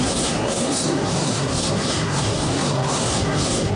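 A chalkboard duster rubbing over a chalk-covered board in quick back-and-forth strokes, about three or four a second, wiping the writing off. The rubbing dies away near the end.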